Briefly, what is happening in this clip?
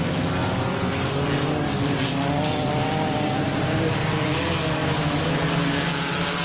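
Several front-wheel-drive four-cylinder Ecostock race cars racing in a pack, their engines revving up and down with several pitches overlapping.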